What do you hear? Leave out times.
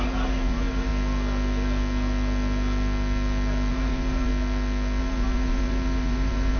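Loud, steady electrical mains hum in the microphone and sound system: a low drone with a higher steady tone over it, unchanging throughout.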